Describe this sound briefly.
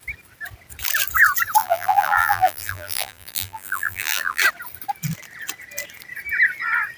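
A brood of young grey francolins giving many short, soft chirping contact calls while feeding.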